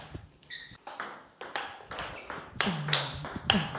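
Table tennis rally: a ping-pong ball struck by rackets and bouncing on the table, about ten sharp clicks at an uneven quick pace. One of the rackets is a DHS PG9 seven-ply all-wood blade faced with Andro Hexer Duro rubbers.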